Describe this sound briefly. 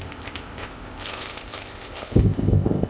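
Hands handling a small plastic vinyl toy figure.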